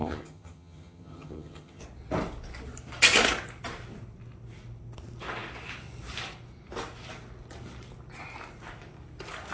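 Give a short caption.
Irregular footsteps and scuffs on a concrete floor strewn with broken rubble, with knocks from a handheld phone.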